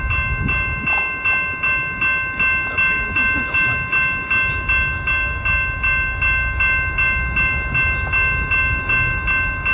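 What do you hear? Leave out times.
Railroad grade-crossing warning bell ringing continuously in rapid, evenly spaced dings, over a low rumble.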